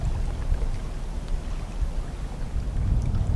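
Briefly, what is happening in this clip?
Wind rumbling unevenly on the microphone, with lake water lapping at the shore.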